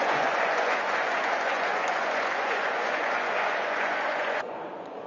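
Stadium crowd applauding a goalmouth chance. The applause is cut off sharply about four and a half seconds in.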